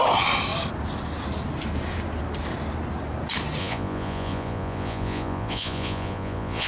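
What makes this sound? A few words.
fire starter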